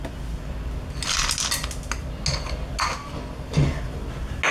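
Dry dog kibble rattling as it is scooped with a plastic cup and poured into a bowl: a quick run of small clicks, then a few single clacks, the loudest near the end.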